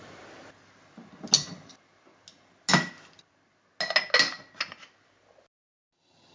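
Glass clinking as a glass lid is handled and set onto a glass storage jar: a knock about one and a half seconds in, one sharp ringing clink about three seconds in, then a quick run of lighter clinks.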